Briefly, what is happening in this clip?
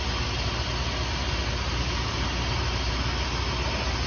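Hi-rail fire-suppression water truck running slowly along the siding: a steady low engine rumble.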